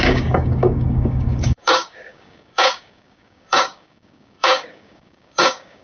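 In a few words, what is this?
metronome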